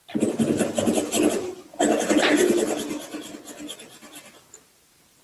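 Coloured pencil scribbling on paper in two runs of quick back-and-forth shading strokes, the second run tapering off.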